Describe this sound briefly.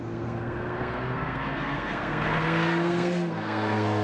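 2020 Porsche 911 Carrera 4S's twin-turbocharged flat-six under hard acceleration. Its pitch climbs repeatedly, with short breaks at the gear changes.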